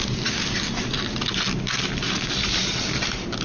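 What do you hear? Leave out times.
Foam-board 3D puzzle pieces being handled and pressed into place: scattered light clicks, scrapes and rustles.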